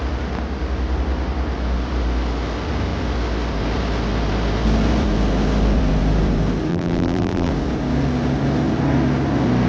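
Steady outdoor ambience of distant vehicle traffic, with a low rumble; a low hum comes in about halfway through.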